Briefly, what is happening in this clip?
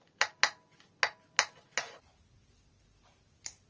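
Kitchen knife cutting a button mushroom on a wooden cutting board.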